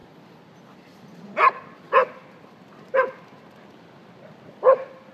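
A dog barking four times: short, sharp barks starting about a second in, the first two close together, then one more, and a last one after a longer gap.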